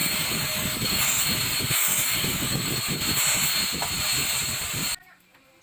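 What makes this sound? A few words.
vacuum cleaner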